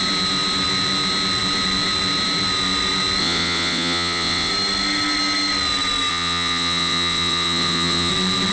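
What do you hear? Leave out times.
Electric tricopter's three motors and propellers whining steadily as heard from the on-board camera. The pitch lifts and settles several times as the throttle changes in flight.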